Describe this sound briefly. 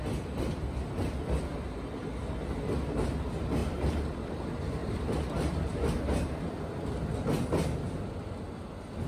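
Sagano sightseeing trolley train cars rolling past on a steel girder bridge.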